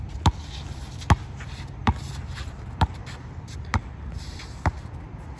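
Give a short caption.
Basketball being dribbled on an outdoor hard court.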